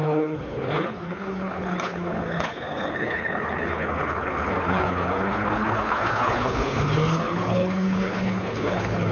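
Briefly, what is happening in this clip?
Audi Sport Quattro S1's turbocharged five-cylinder rally engine revving hard through the gears, the note rising in repeated sweeps and dropping back at each shift or lift between bends.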